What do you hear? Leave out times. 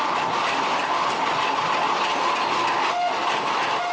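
Steam traction engine running steadily as it passes close by, towing a trailer on iron-rimmed wheels.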